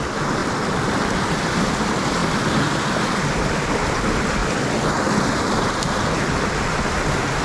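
Steady rushing of creek water.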